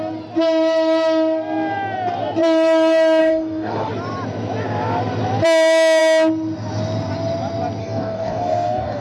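Diesel locomotive's air horn sounding in four blasts, one tone each, the last a short blast about five and a half seconds in, over the low hum of the engine. A crowd of men shouts and cheers between the blasts and after them.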